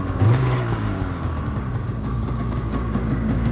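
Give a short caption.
Polaris 9R two-stroke snowmobile engine running on its first start after an engine swap.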